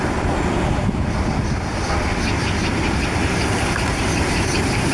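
Steam tank locomotive 78 468 approaching with its coaches: a steady rumble, with a rapid regular beat building from about halfway in.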